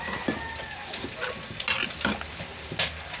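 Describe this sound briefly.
A spoon scraping and knocking against a clay cazuela and a glass blender jar as fried tomatoes and chiles are scooped into the blender.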